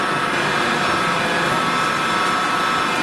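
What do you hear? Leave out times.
Hydraulic power unit of a giant-tire cutting machine running steadily, a constant whine made of several steady tones, as the hydraulic cylinder moves the cutting blade.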